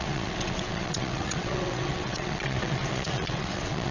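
Scattered light metallic clicks from tools working on a compressed engine valve spring and its keepers, over a steady low hum.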